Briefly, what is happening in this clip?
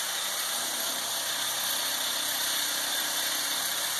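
Heavy construction machinery running steadily: the engine and hydraulics of a tracked aggregate pier rig and a John Deere 323D compact track loader working gravel, with a constant strong hiss over the engine noise.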